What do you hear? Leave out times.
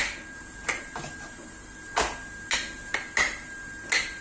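Irregular sharp clicks and knocks of a plastic rolling pin and dough sheet against a plastic cutting board as samosa pastry is rolled out and handled.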